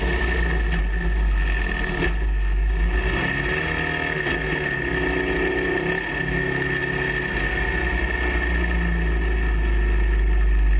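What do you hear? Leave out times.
Motorcycle engine running on the move, its revs rising and falling again and again with throttle and gear changes through the bends, over heavy wind rush on the microphone and a steady high-pitched whine.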